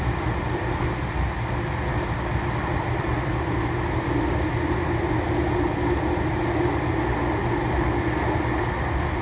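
Steady rumble of a moving passenger train heard from inside the car, with no breaks or impacts. A droning hum in it swells for a few seconds about halfway through.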